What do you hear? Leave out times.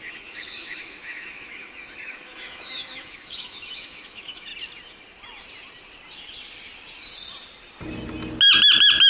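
Animal calls.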